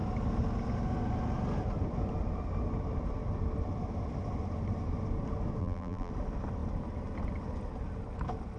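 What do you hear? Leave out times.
Motorcycle engine running under way, heard from on board the bike over a rough, potholed dirt road.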